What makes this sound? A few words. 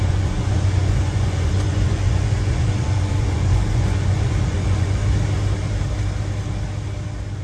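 vehicle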